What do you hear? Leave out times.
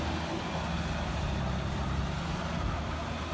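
Kubota M6040SU diesel tractor engines running under load while tilling a flooded rice paddy, their pitch rising and falling as the drivers work the throttle.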